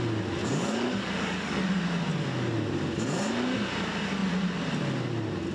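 Mercedes-Benz GLS 580's 4-litre twin-turbo V8 revved at standstill, heard at the tailpipe: two throttle blips, about a second in and about three seconds in, each rising quickly and sinking slowly back toward idle. The engine note is muted, like rolling thunder in the distance.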